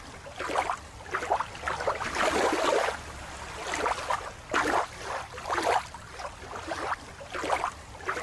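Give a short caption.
Water sloshing and splashing in irregular surges, as a rubber toy fish is swished about in a plastic tub of water.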